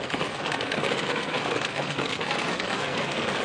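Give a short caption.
Steady rain falling: an even hiss with faint ticks of separate drops striking a surface.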